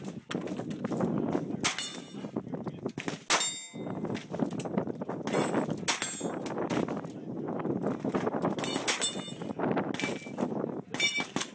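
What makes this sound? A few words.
rifle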